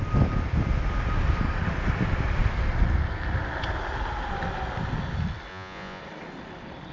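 Wind buffeting the microphone and road rumble while riding a Kaabo Wolf Warrior X Pro+ electric scooter; the loud low rumble drops off sharply about five and a half seconds in. A faint steady high tone fades out about one and a half seconds in.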